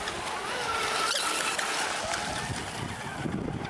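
Several radio-controlled mono-hull racing boats running together, their motors whining at a high pitch that rises and falls as they race past and swing round the buoys, over a steady hiss of spray.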